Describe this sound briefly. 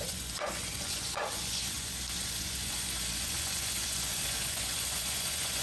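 Thinly sliced beef sizzling in a hot frying pan while a metal spatula scrapes and clicks against the pan as it stirs.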